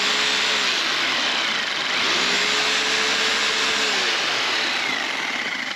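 Einhell TC-RH 800 4F corded rotary hammer drill running freely in the air. Its motor pitch drops about a second in, rises again just after two seconds, drops once more after four seconds, and the motor winds down near the end.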